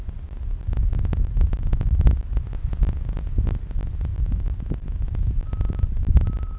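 Low, buffeting rumble of wind on the microphone, with crackles. About five and a half seconds in, a vehicle's reversing alarm starts beeping steadily, a short high beep a little more than once a second.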